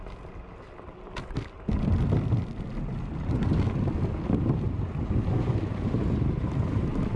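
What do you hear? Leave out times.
Wind buffeting the microphone and tyre noise of a dual-motor electric scooter rolling at speed over rough pavement, with occasional sharp knocks from bumps.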